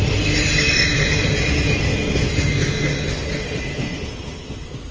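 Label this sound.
freight train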